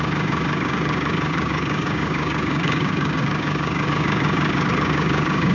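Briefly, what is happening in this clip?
Tractor engine running steadily at idle, with no change in speed.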